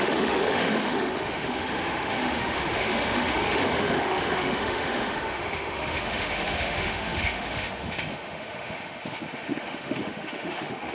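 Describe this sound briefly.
Express train passing at speed behind an electric locomotive.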